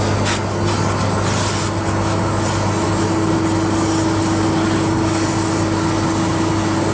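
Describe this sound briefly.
Hot-water upholstery extraction machine running steadily while its hand wand sprays and vacuums water out of a fabric office chair seat. The wand head rubs and scrapes across the upholstery, with short hissing spurts over a constant hum.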